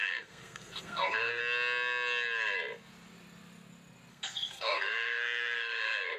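A calf mooing in high-pitched, drawn-out calls: one ending just after the start, then two more of about a second and a half each, a couple of seconds apart.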